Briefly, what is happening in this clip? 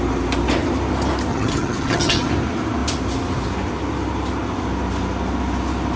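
Lobster boat's engine running steadily, with scattered clicks and knocks from the handling of lobsters and traps on deck.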